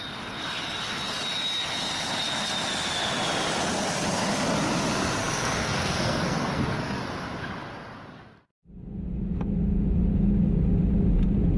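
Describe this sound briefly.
Inside an Airbus A320-214's cabin, the CFM56 jet engines and cabin systems give a steady low hum as the aircraft taxis, with a few faint clicks.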